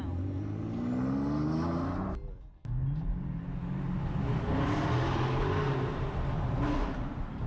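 Car engine accelerating, its pitch climbing steadily as it revs up, heard from inside the cabin. It cuts off suddenly about two and a half seconds in and comes back with another run of acceleration.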